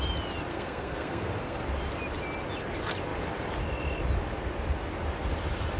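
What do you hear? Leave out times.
Open-field outdoor ambience.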